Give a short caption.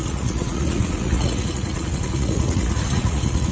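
Motorcycle engines running steadily while riding slowly through street traffic.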